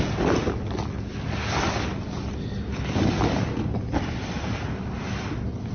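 Sheets of stretchy latex rubber being handled and shifted, giving a few soft rubbing swishes, the strongest about half a second, one and a half and three seconds in.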